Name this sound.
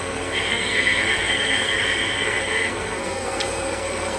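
wood lathe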